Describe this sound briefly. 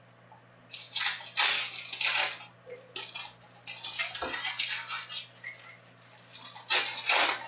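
Sealed foil trading-card packs crinkling and clattering as they are handled, shuffled and stacked on a table, in irregular bursts with short pauses between them.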